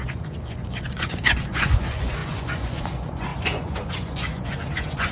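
English Staffordshire Bull Terrier running fast laps on a wet lawn with the zoomies: quick, irregular scuffs and rustles of her paws on the grass, over a steady low rumble.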